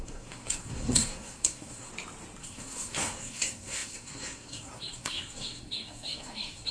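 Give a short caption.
Eating by hand: fingers mixing rice and pork curry on a ceramic plate, with scattered clicks and soft knocks.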